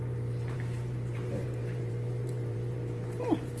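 A steady low hum with a few faint, steady higher tones over it, ending in a short gliding sound near the end.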